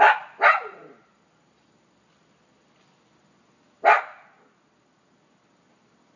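Maltese dog barking: two quick barks about half a second in, then a single bark a few seconds later.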